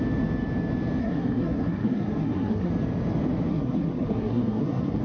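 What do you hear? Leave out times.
Airbus A321 cabin noise during the approach to landing: a steady low roar of the jet engines and airflow.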